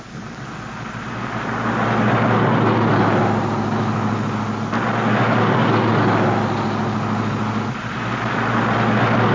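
Cars driving past on a road one after another, the engine and tyre noise swelling and fading three times, loudest about two and a half seconds in.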